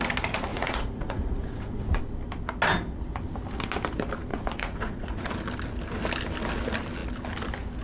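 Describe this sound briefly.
Dry pasta mix tipped from a crinkling foil pouch into a stainless steel pot of boiling water. Many small clicks and rattles of the pasta.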